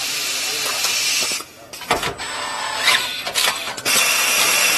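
Assembly-line robot and its clamping fixture at work: a steady mechanical hiss with a cluster of sharp clicks and clacks in the middle, cutting out briefly twice.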